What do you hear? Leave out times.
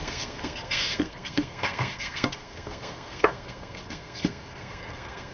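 Black marker pen drawing short strokes on watercolour paper: faint scratching with a few light ticks as the tip lands on the paper.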